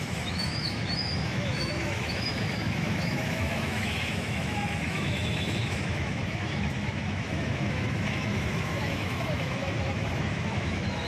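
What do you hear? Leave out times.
Steady street noise of traffic, with the scattered voices of a crowd walking along the road.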